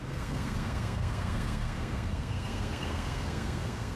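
Steady outdoor background noise: a low rumble with an even hiss over it, typical of wind buffeting a camera microphone.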